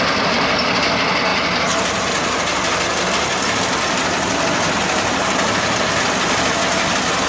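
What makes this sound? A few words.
tractor reaper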